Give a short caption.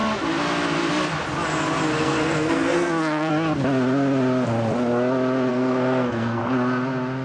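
Rally cars driven hard on a special stage: engine note climbing under acceleration and dropping sharply at each gear change or lift, again and again.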